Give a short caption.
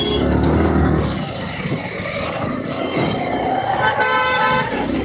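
Congested road traffic: vehicle horns honk several times over the low running of motorcycle and scooter engines.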